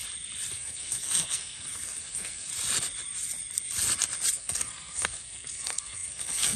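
Knife blade scraping and prying through soil and dry leaf litter to dig out termite mushrooms: short, irregular scrapes and crunches, over a steady high hiss in the background.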